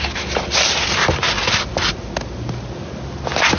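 A paperback book being handled and turned round: soft paper rustles and a few small taps and clicks, with a slightly louder rustle about three and a half seconds in.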